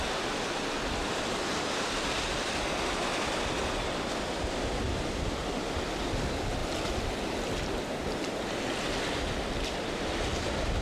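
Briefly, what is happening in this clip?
Shallow surf washing and lapping over a flat sandy beach, with wind buffeting the microphone in uneven gusts.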